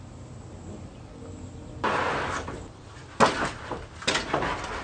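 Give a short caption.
Rough-sawn wooden boards sliding off a stack and knocking together as they are pulled out and lifted.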